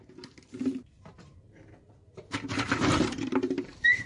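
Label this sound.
crushing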